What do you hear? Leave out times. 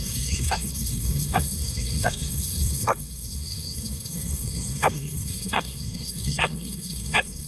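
Steady high insect drone over a low rumble.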